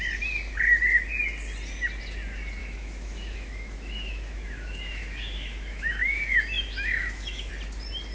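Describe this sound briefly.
Small songbirds chirping and calling over and over.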